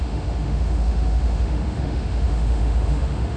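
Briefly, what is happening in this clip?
CSX freight train passing close by.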